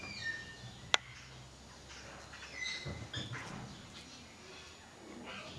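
Puma kittens giving a few short, high, bird-like chirps, near the start and again about two and a half seconds in, with a single sharp click a little over half a second in.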